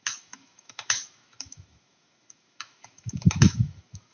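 Keystrokes on a computer keyboard: irregular single taps, with a quicker run of keys about three and a half seconds in.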